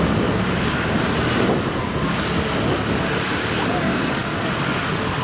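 Motor scooter running steadily while riding along, with a steady rush of wind and road noise over the engine.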